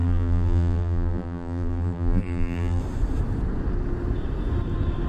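Riding noise from a motorcycle in highway traffic: the bike's engine running steadily under a heavy, rumbling wind noise on the action-camera mic. Faint steady horn-like tones join about three and a half seconds in.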